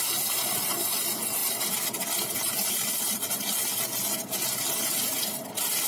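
Thin plastic bag crinkling and rustling as hands open it and work a wrapped bread roll out, with a few sharper crackles.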